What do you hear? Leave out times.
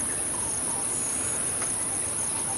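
Steady, high-pitched chorus of insects, an unbroken drone in the grassland.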